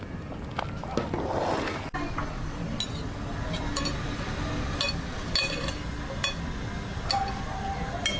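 Metal spoons clinking against ceramic bowls and a serving plate as rice porridge and braised frog are spooned out. The clinks are sharp and ringing, about one a second, starting about one and a half seconds in over a steady background hum.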